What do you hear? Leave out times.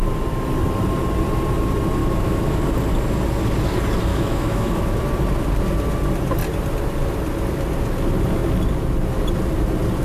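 Manual-transmission car driving along a road, heard from inside the cabin: a steady rumble of engine and tyre noise with a faint whine.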